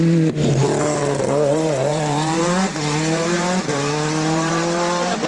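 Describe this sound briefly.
Renault 5 Turbo rally car's engine under hard acceleration: the pitch wavers and dips as it comes off a bend.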